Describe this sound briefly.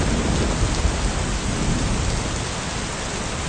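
Thunderstorm.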